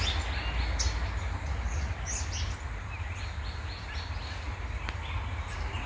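Outdoor ambience: faint, scattered bird chirps over a steady low rumble.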